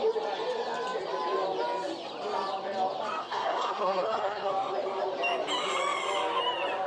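Many chickens clucking and roosters crowing at once, a steady mass of overlapping calls, with one higher call standing out about five and a half seconds in.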